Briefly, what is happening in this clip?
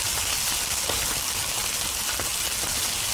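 Food sizzling and crackling as it fries in hot oil in a wok.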